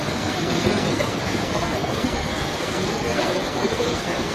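Mountain river torrent, the Saraswati, plunging through a narrow rock gorge: a steady, loud rush of white water.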